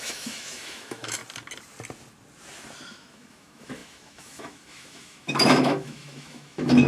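Handling sounds: small clicks and knocks of objects being picked up and set down on a desk, then two louder, noisy rustling bursts about five and a half and six and a half seconds in.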